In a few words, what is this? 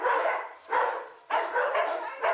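dogs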